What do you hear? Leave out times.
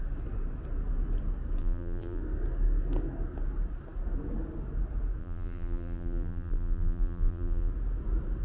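Wind buffeting the microphone: a steady low rumble that keeps rising and falling in loudness.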